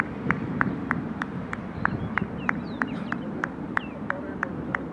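Steady, even ticking at about three ticks a second, over a low background rumble, with a few brief chirps near the middle.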